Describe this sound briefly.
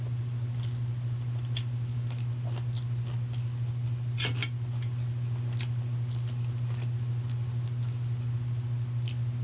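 Eating sounds: scattered clicks of a utensil on a plate and soft chewing, over a steady low hum.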